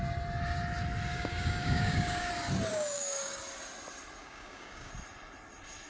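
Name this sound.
RC jet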